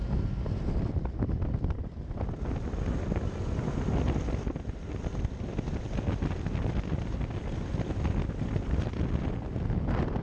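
Wind buffeting the microphone of a camera mounted on a moving go-kart, a steady low rumble, with the kart's running noise underneath.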